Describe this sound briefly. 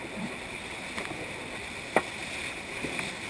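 Whitewater rushing over a mill weir, with a plastic kayak sliding off the concrete ledge into the churning water: a handful of sharp knocks and splashes over the steady rush.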